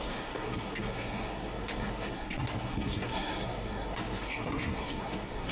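Badminton rally: a series of sharp cracks of rackets striking the shuttlecock at uneven intervals, with short squeaks of players' shoes on the court over a steady hall background.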